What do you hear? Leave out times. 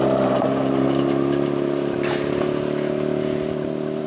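Mazda RX-8's rotary engine revving up as the car pulls away hard on loose dirt.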